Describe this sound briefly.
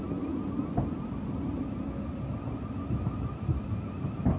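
Thameslink Class 700 electric multiple unit moving slowly past the platform end.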